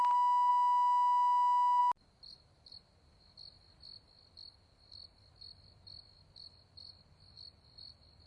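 Loud steady colour-bars test tone, held for a little over two seconds and then cut off abruptly. After it, crickets chirp quietly, a short high chirp about two or three times a second.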